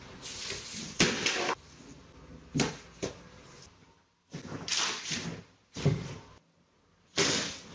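A husky knocking about furniture and clutter: a series of sudden thuds and clatters, a second or two apart.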